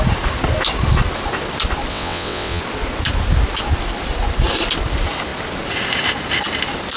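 Close-up eating sounds: chewing with sharp mouth clicks and smacks scattered throughout, and a short rustle about four and a half seconds in as fingers gather rice from a banana leaf.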